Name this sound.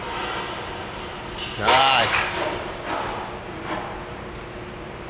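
human grunt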